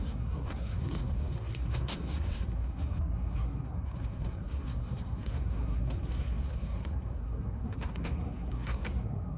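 Chilli pods being snapped off the plant's stems by a gloved hand, with leaves rustling: a scatter of small sharp snaps and rustles, the loudest about two seconds in.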